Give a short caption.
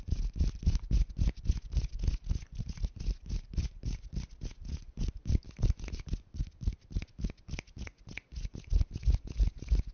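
Close-miked ASMR hand sounds: fingers and palms fluttering and rubbing together in a fast, dense stream of dry crackles and clicks, with low rumbles underneath.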